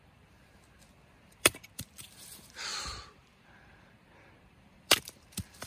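A small hatchet chopping dry wood into kindling on a chopping block: a sharp chop about one and a half seconds in and another about three and a half seconds later, each followed by a lighter knock.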